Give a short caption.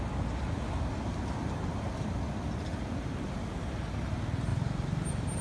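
Steady road traffic noise, a low rumble from cars passing on the road. A few faint, short high-pitched chirps sound over it.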